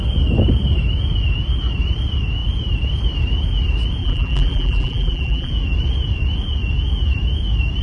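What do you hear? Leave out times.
Steady low rumble on the open deck of a ferry under way: wind buffeting the microphone over the ship's engine and wake noise. A thin, high warbling tone wavers continuously over it.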